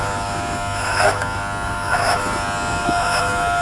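Electric hair clippers running with a faint, steady buzz as they cut hair over a comb at the nape, swelling softly three times as they pass over the hair.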